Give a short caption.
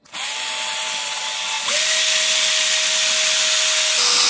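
Angle grinder with a sanding disc running against a rusted steel sword blade, sanding off the rust, its motor pitch wavering as the disc is pressed and eased.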